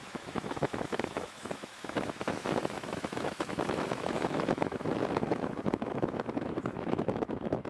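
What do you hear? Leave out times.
Road traffic heard from a moving car.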